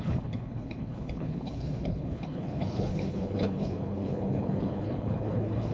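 Cabin sound of a 2022 Ford Edge's 2.0L EcoBoost turbo four-cylinder pulling away from a turn: a steady engine and road drone. A light, regular ticking runs through the first two seconds or so.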